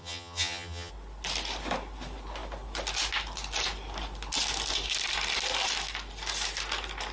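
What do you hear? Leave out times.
Baking paper crackling and rustling in irregular clicks as hands press and patch the dough crust of a kalakukko lying on it.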